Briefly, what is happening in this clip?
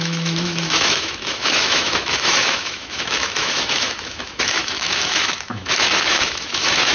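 Clear plastic sleeve crinkling and rustling in repeated bursts as a fishing rod is slid out of it by hand.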